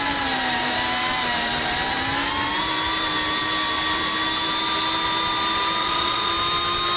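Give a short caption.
FPV racing drone's brushless motors and propellers whining in flight, the pitch rising and falling with the throttle.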